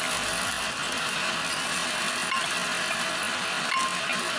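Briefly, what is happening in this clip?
Butter sizzling as it melts in a hot pot, stirred with a wooden spatula.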